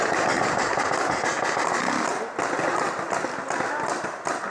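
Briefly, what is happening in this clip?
Paintball markers firing.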